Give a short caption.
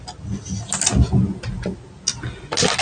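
Baseball cards and a foil pack wrapper being handled: paper and foil rustling and crinkling in a couple of stretches.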